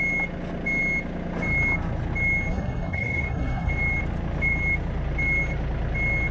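A reversing alarm beeping evenly, about three beeps every two seconds, over an engine running; the engine gets louder about one and a half seconds in.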